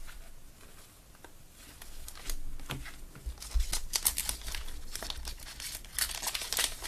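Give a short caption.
Foil wrapper of a Topps Gypsy Queen baseball card pack crinkling as gloved hands tear it open and pull it off the cards. Faint clicks of cards being handled come first.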